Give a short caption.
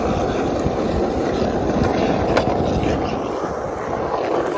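Skateboard wheels rolling over rough street asphalt.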